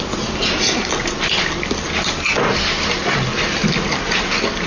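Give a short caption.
Close-miked chewing and mouth smacking while eating spicy snail meat, with many scattered short, sharp clicks.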